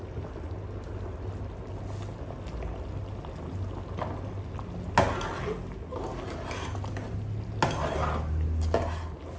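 Rice khichdi bubbling at a boil in a metal pot. A steel ladle stirs it from about halfway, scraping against the pot, and there is a sharp metal clank near the end.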